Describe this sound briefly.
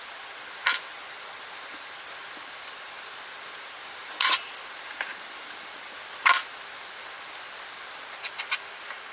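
Small plastic and metal parts of a wall plug clicking and clinking against a wooden tabletop and a small screwdriver as the plug is assembled.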